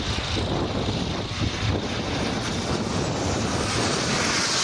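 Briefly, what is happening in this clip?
Engine of a giant-scale radio-controlled model aircraft running in flight, swelling and fading several times as the model passes by.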